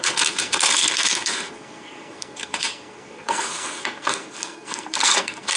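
Legare-style 3D-printed circular sock knitting machine being cranked: a rapid clatter of the needles clicking up and down through the cams as the carriage goes round. The clatter thins out for about a second and a half in the middle.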